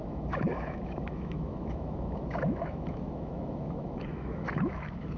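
H&H plastic popping cork with rattle beads jerked across the water three times, about two seconds apart. Each pop is a short splash with a quick rising gulp and the beads clacking against the plastic body.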